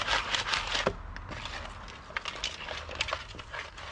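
Crab shells clattering and scraping against each other and a stainless steel bowl as a hand mixes them: a dense rattle in the first second, then scattered clicks.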